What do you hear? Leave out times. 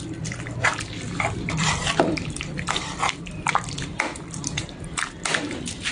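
A metal ladle stirring a pot of saucy pork stew: irregular sloshing and dripping of the broth, with light clinks of the ladle against the pot.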